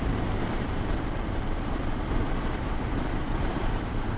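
Royal Enfield Himalayan motorcycle's single-cylinder engine running steadily while being ridden, a low even hum under a constant rush of noise.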